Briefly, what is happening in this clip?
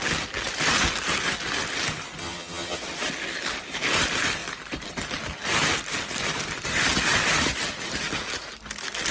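Plastic packaging crinkling and rustling irregularly as it is handled and pulled open by hand, with a few sharper, louder crackles.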